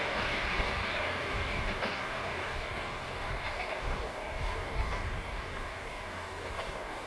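KTR001 'Tango Explorer' diesel railcar running along the track, a steady rumble with faint wheel clicks over rail joints every second or so, slowly fading.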